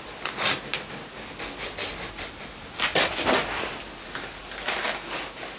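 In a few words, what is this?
handling noise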